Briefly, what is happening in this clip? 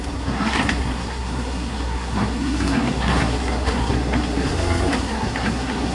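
Heavy truck's diesel engine running close by.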